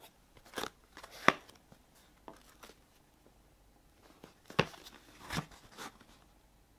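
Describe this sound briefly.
Cardboard box handled and turned over in the hands: scattered sharp taps and clicks.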